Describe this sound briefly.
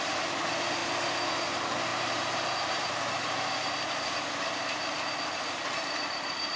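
Fendt 939 Vario tractor and Krone BiGPack large square baler working straw: a dense mechanical clatter over the engine's drone, with a steady high whine. It fades gradually as the outfit moves away.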